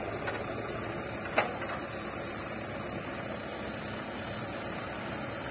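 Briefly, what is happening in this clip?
Farm tractor's diesel engine running steadily as it pulls a trolley loaded with mud.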